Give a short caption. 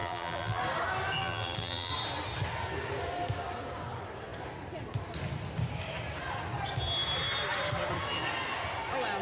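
Volleyball game in an echoing gymnasium.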